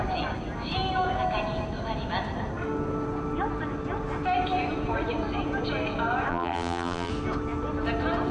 Kansai International Airport, Osaka - train station voices
Osaka Prefecture, Japan